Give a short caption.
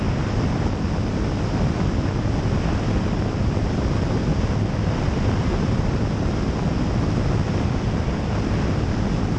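Jabiru J160 light aircraft in flight: its four-cylinder engine and two-blade propeller running steadily under a heavy, constant rush of wind on an outside-mounted camera.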